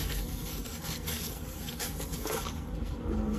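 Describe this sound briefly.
Plastic packaging rustling and crinkling as a wrapped bag strap is unwrapped and packing is pulled out of a handbag, with a few sharp clicks.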